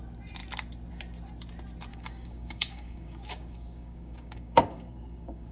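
A knife cutting a stick of butter into pieces, with light scattered clicks and taps against the surface beneath and one sharper knock near the end, over a steady low hum.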